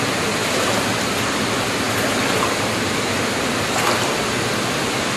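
Steady rush of flowing water in a cave.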